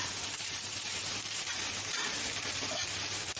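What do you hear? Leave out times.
A steel spatula scraping and clinking against a stainless-steel kadhai while potatoes and onions are stirred and fried, with a steady sizzle underneath.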